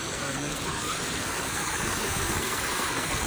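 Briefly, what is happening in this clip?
Steady rush of a river pouring over a small weir waterfall: an even, unbroken noise with a low rumble underneath.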